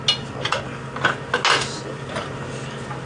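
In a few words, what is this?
hand tools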